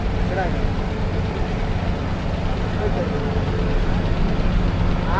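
A river passenger launch's engine running with a steady low drone. A few short voice calls come through it, about half a second in and again near the end.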